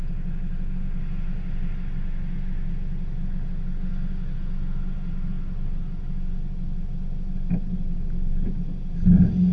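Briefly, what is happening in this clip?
Car engine idling steadily as a low, even hum.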